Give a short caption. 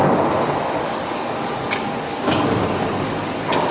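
A pallet stretch-wrapping machine and chain conveyor in a concrete-block packaging line running: steady mechanical noise with a few sharp clicks.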